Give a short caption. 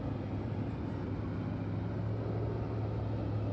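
A line of Ford Mustangs driving past in a slow cruise.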